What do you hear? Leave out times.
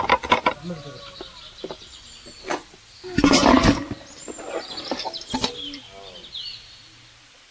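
Watermelon being cut with a knife and chunks of fruit dropping into a steel pot: a string of uneven knocks and clatters.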